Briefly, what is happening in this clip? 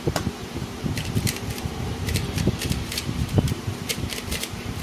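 A GuoGuan Yuexiao 3x3 speedcube being turned fast during a timed solve.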